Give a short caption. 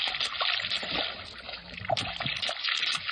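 River water splashing and trickling in a dense run of small splashes.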